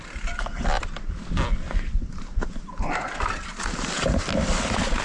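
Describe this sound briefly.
A mountain bike ridden over a rough, rocky trail covered in dry leaves: tyres crunching through the leaves and over rock, with the bike rattling and knocking over the bumps.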